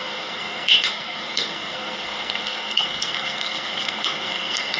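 A spoon clinking against a small bowl while a dressing is stirred: a handful of sharp, ringing taps, the first about a second in, then smaller, quicker clicks near the end.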